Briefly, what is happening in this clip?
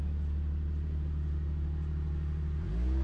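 Engines working under load during a tow-strap recovery of a Jeep Cherokee XJ stuck in a mud hole.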